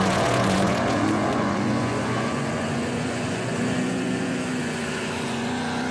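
Nostalgia drag racing cars launching off the line at full throttle and accelerating down the drag strip. The engine note climbs and wavers through the run, loudest right after the launch and easing off as the cars pull away.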